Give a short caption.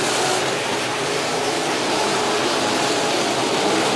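IMCA Sport Modified dirt-track race cars running at racing speed, their V8 engines making a steady, continuous drone with engine notes rising and falling as the cars pass.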